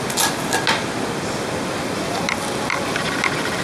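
A cat pawing fish crackers out of a bowl and crunching them: a few short sharp clicks, two within the first second and three more about half a second apart near the end.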